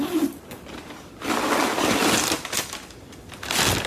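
Zipper on a pebbled leather handbag being pulled open: a long rasp, then a shorter, louder one near the end, with crinkling as the bag is handled.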